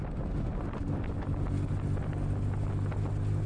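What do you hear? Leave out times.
A tuk-tuk's small engine running while under way, its pitch shifting now and then as it speeds up and slows, with wind buffeting the microphone.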